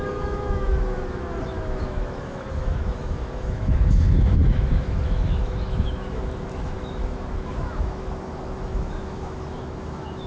узвіз Бузький, Вінниця, Вінницька область, Україна - Alley12,7sound20baseDynamoboat
Ukraine / Vinnytsia / project Alley 12,7 / sound #20 / base Dynamo - boat
27 June 2020